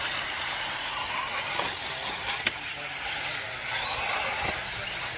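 1/8-scale off-road RC buggies running on a dirt track, their motors giving a steady buzz, with a few short clicks.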